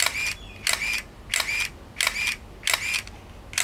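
Canon EOS 500N film SLR firing its shutter six times in quick succession, with its back open. Each firing is a sharp shutter click followed by a short whir of the built-in motor recocking the shutter.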